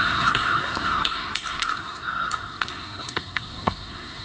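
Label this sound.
hatchet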